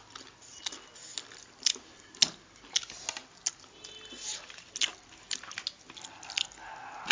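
People chewing and biting food close to the microphone: wet mouth sounds with scattered sharp crunches and smacks.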